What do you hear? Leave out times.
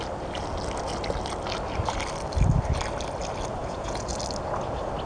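Water pouring from a plastic watering can's spout into a puddle in freshly dug soil, a steady splashing trickle, watering in a newly planted sapling.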